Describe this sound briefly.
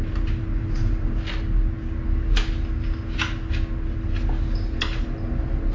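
Hand tools and metal parts being worked on a motorcycle's rear fender.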